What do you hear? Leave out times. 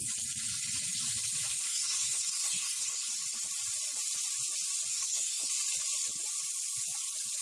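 Raw beef cubes searing in hot olive oil in a heavy pot, browning.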